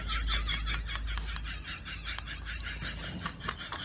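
Fast, wheezy breathing pulses, about eight a second, growing fainter and dying away near the end, over a steady low car rumble.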